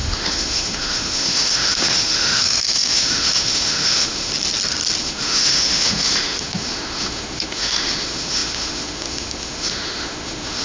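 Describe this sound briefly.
Dry grass tinder bundle rustling and crackling as it is handled to take a friction-fire ember, over a steady hiss.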